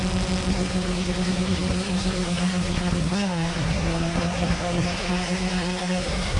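Drone's electric motors and propellers buzzing at a steady pitch, with wind noise over the microphone. Just under three and a half seconds in, the pitch briefly rises and then settles a little lower as the throttle changes.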